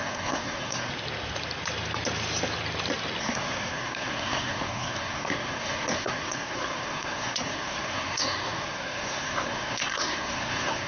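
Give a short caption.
Raw chicken pieces being rubbed and turned by hand in marinade in a stainless steel bowl: faint wet squelching with scattered sharp clicks and taps at irregular moments.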